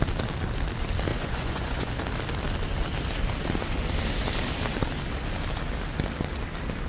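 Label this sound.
rain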